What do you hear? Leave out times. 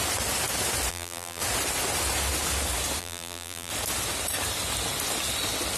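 Small open wood fire under a pot of boiling arrowroot: a steady hissing with an occasional sharp crackle from the burning wood.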